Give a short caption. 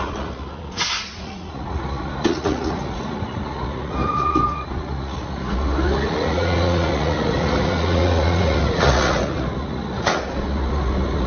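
White GMC WX64 garbage truck's engine revving up, holding and dropping back several times, with a few sudden hisses of air and metal clanks in between.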